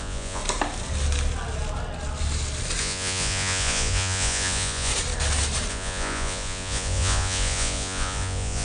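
Packaging rustling and crackling continuously as small silk-dome tweeters are unpacked and handled.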